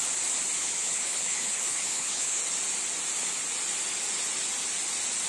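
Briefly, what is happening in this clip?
Large snowmelt-fed mountain waterfall in strong spate: a steady, unbroken rush of falling water with a bright hiss of spray.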